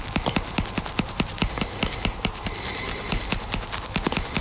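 A stylus tip tapping and flicking on an iPad's glass screen in quick short strokes, making light, unevenly spaced clicks about five a second.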